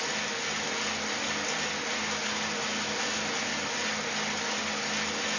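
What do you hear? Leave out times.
Rear-wheel turbo trainer whirring steadily as the rider pedals: the rear tyre spinning on the trainer's roller and resistance unit, a constant hum with an even rushing noise.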